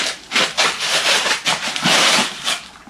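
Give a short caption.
Rustling and scraping of laptop packaging being handled: a fabric sleeve and a foam packing insert pulled apart and lifted, in a series of short, irregular strokes.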